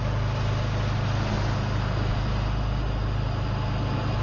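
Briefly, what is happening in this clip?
Fire rescue boat's engines running steadily under way, a low drone mixed with the rush of the churning wake.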